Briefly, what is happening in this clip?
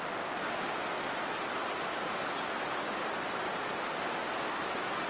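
Steady rush of a rocky mountain river's rapids, an even, unbroken noise of water.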